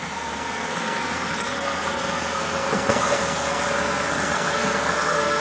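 Car cabin at highway speed: steady tyre and wind rush with a humming tone underneath, slowly growing a little louder.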